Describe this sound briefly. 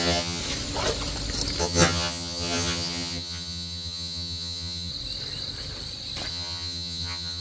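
Insects trilling in one steady high note, with a few louder bursts of noise from something nearby.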